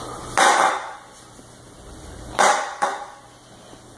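Sharp whacks from a child's plastic toy bat being swung and striking something hard: two loud hits about two seconds apart, the second followed a moment later by a lighter knock.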